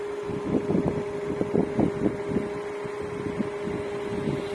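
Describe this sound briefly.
Nissan Magnite's three-cylinder petrol engine idling with a steady hum shortly after a cold start, when the engine is loud until the engine oil has spread through all the parts.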